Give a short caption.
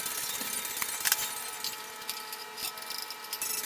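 Cast-iron bench vise parts handled and set down on a workbench.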